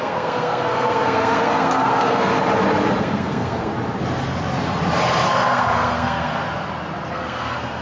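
Road vehicles passing by: two rising-and-fading swells of motor and tyre noise, the first peaking about two seconds in and the second about three seconds later.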